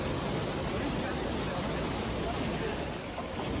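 Steady rushing of water pouring down the steps of a large cascading fountain, with faint voices in the background.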